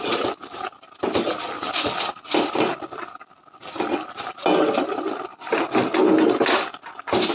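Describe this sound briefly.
A metal spoon stirring food in a metal pot. It scrapes and clinks against the pot in a long run of short, irregular strokes.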